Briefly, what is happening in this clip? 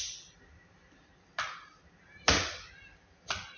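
Kitchen knife cutting pieces on a plate.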